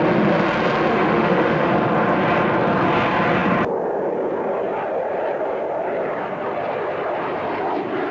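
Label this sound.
jet aircraft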